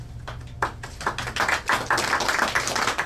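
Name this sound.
applause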